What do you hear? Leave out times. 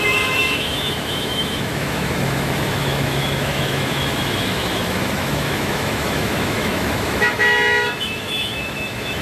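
Steady noise of heavy rain and traffic on a flooded road, with vehicle horns honking.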